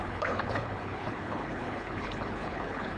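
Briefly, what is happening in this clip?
Wire whisk beating a thick peanut butter sauce in a ceramic bowl, whisked until smooth and free of lumps: a steady wet swishing.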